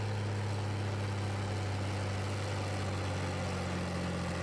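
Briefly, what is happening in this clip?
John Deere diesel tractor engine pulling a weight-transfer sled under full load, a loud steady drone.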